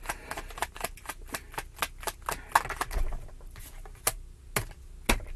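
A deck of tarot cards shuffled by hand: a quick run of light card clicks and flicks, thinning out in the second half, with a few sharper snaps shortly before the end.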